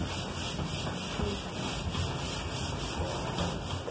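Handheld whiteboard eraser wiping marker off a whiteboard: faint, repeated rubbing strokes.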